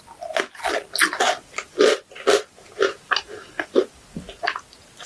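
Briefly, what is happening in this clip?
A person biting and chewing food close to the microphone: irregular crunches, wet mouth clicks and chewing sounds.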